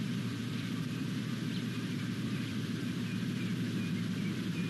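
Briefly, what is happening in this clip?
Steady outdoor ambience from a wildlife camera's microphone: a constant low hum and hiss.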